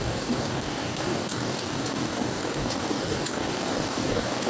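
Leaves and twigs rustling as they are handled, with a handful of sharp snaps and clicks over a steady hiss.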